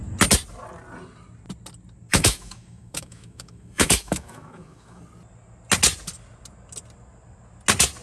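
Cordless 15-gauge finish nailer driving stainless steel nails into wooden blocks: a sharp double crack with each shot, about six shots roughly two seconds apart, with faint clicks of handling between them.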